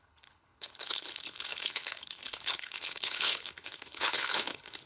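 Foil wrapper of a 2018 Optic football card pack being torn open and crinkled by hand. The dense crackling starts about a second in and is loudest toward the end.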